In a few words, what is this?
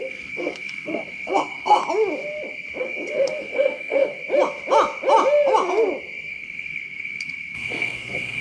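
owl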